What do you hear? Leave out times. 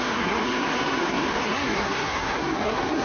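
Electric commuter train sounds at a station.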